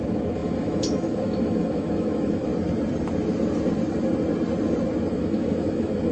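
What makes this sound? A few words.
hammer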